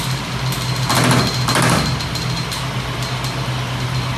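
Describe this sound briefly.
Homemade reciprocating magnet engine rig, driven by a battery-powered electric motor, running with a steady hum and a faint high whine.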